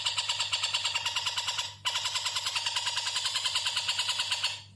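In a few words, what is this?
dollarbird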